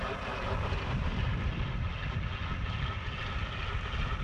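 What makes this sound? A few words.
tractor engine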